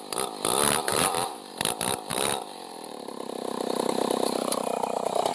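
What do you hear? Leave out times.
Stihl two-stroke chainsaw trimming timber logs, revving hard with the engine note rising and falling as the chain bites.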